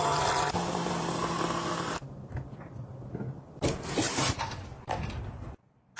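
Electric bottled-water dispenser pump running with a steady motor whine while water pours into a glass, cutting off about two seconds in. A few sharp clicks and knocks follow, as the pump's top button is pressed.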